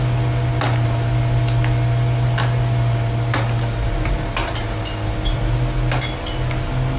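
Small irregular clicks and taps from hand work with a small tool and pieces, about ten of them, over a steady low hum.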